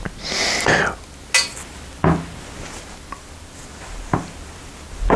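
Scattered light taps and clicks of smartphones being handled on a desk, with a soft rustle about half a second in.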